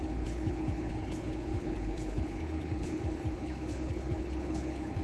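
Steady mechanical hum of workshop machinery, with faint short scrapes about once a second as a plastic spreader works body filler over a bus's side panel.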